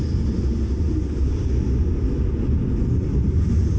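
Steady low rumble of an RER B commuter train running along the track, heard from inside the carriage.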